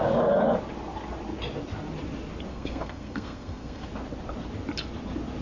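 A loud slurp of leftover cereal milk drunk from a plastic bowl, lasting under a second at the start, followed by only faint small clicks.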